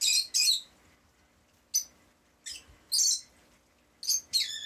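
Pet parrot giving a run of short, high squawks and chirps, about seven calls spread over five seconds.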